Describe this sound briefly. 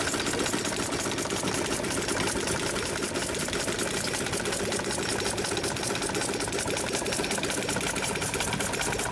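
Several antique engines running together at once, a loud steady overlapping mechanical clatter with no pause.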